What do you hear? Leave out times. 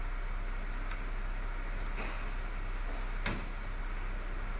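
Steady mechanical drone with a low hum, with a few light clicks as a part is pressed into place on the car's rear.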